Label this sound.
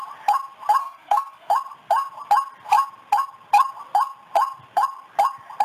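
waterhen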